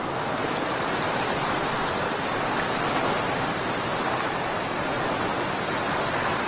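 Concrete Genie floor grinder running, its heads grinding an epoxy coating off a concrete floor: a steady, even rushing noise with no breaks.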